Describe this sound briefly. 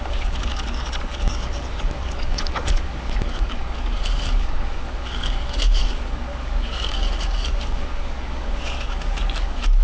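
Craft knife whittling a wooden blank: irregular short cutting and scraping strokes as chips and shavings come off the wood, over a steady low hum.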